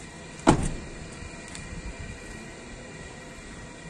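A Mitsubishi Xpander's front door being shut: one solid thump about a second in, then a short low decay.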